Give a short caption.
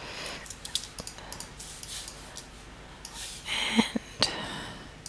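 Scattered short clicks of a computer mouse and keyboard while objects are placed and copied in a drawing program, with a few softer rustles between them.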